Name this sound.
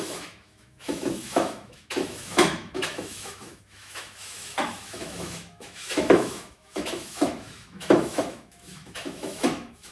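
broom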